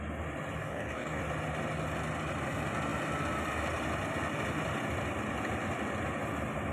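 Yanmar AG600A combine harvester running steadily while it cuts and threshes rice: a steady low engine hum under a dense, even mechanical noise.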